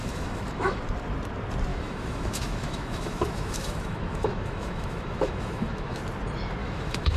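A dog giving short, separate barks and yips about once a second over a steady rushing background, with a sharp knock near the end.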